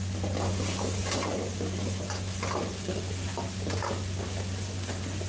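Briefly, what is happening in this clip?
Stir-frying in a steel wok: a metal spatula scrapes and knocks against the wok in irregular strokes while the food sizzles. A steady low hum runs underneath.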